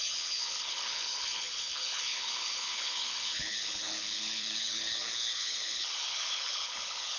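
Corded Makita angle grinder with a thin cut-off wheel slicing through the end of a chrome truck bumper: a loud, steady screech of the abrasive disc on metal, with a single knock a little past halfway and a change in the grinding tone about six seconds in as the cut goes on.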